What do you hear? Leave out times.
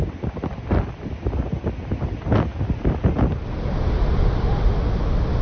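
Roar of a large waterfall and its rapids: a dense, steady rush of water.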